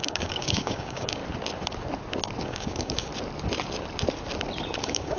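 Hooves of two ridden horses on a dirt forest path, an irregular patter of soft hoofbeats, with one sharp click about halfway through.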